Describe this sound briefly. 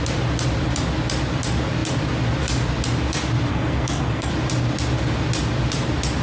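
Marbling brush loaded with paint being tapped to spatter drops onto the size for a stone pattern.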